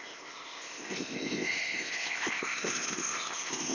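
Volcano 18 small-scale electric RC monster truck driving across a concrete skate bowl: a high motor and gear whine that rises in pitch as it speeds up about a second in, with irregular knocks and rattles from the truck bouncing over the concrete.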